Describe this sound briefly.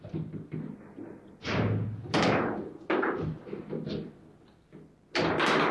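Foosball table in play: hard plastic knocks and clacks as the players' rods and figures strike the ball and the table.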